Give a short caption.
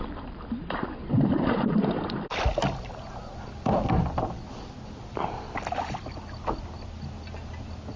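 Water sloshing and splashing around a kayak hull, with several short bursts of splashing and paddle noise.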